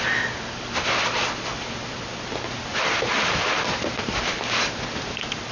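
Soft scuffling and rustling of a kitten's paws on carpet as it dashes and pounces at a sock puppet, loudest about two and a half to three and a half seconds in, with a few light clicks near the end.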